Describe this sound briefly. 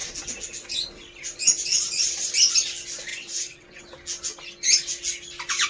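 Aviary cockatiels and ring-necked parakeets calling, many short high chirps and whistles overlapping without a break.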